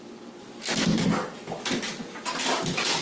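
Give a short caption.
A pug scrambling after a laser-pointer dot, its claws clicking and skittering on a hardwood floor in irregular bursts, mixed with the dog's own noises.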